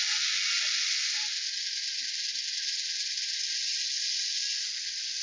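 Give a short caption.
Rotary tool spinning a small wire wheel that brushes rust off steel rifle parts: a steady high scratching hiss.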